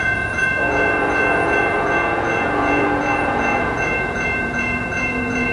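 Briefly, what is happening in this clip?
Grade crossing bell ringing steadily.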